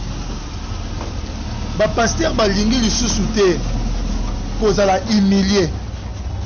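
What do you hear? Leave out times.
A motor vehicle running nearby.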